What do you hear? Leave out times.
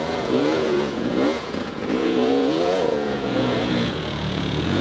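Dirt bike engines revving up and down repeatedly under load on a steep, slippery climb.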